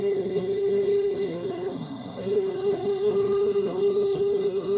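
Electrosurgical generator's activation tone: one steady mid-pitched tone, sounding while the electrocautery pencil is energised. It breaks off about two seconds in and starts again a moment later as the pencil is keyed a second time.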